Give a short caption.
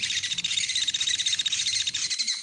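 Pelatuk beras bird lure call: dense, rapid, high-pitched chirping that runs almost without a break.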